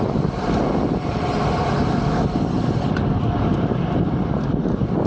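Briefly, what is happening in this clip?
Wind rushing over the microphone of a camera on a bicycle moving at speed, over the steady noise of city traffic.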